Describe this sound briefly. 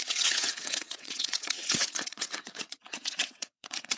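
A 2016-17 NBA Hoops trading card pack's shiny plastic wrapper being torn open and crinkled by hand.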